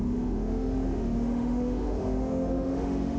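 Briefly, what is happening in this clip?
Ferrari 250 GT Drogo's V12 engine heard from inside the cabin under way.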